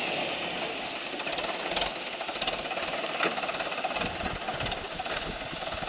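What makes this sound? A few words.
tractor engine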